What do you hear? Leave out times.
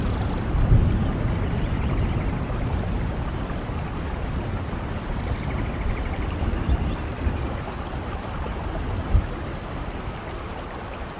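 Steady rush of falling water inside a large planted rainforest vivarium, with a few low thumps.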